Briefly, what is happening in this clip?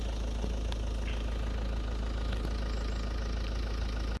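Car engine running steadily, a low even rumble heard from inside the car.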